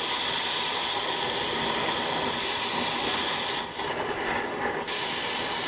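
Cutting torch running with a steady loud hiss as it cuts through the steel of a Cat D4's track idler spring; the hiss thins for about a second around four seconds in.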